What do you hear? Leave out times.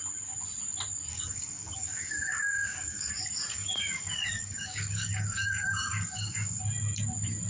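Steady high-pitched insect drone.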